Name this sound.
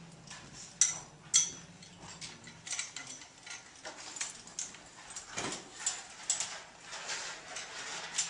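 light stand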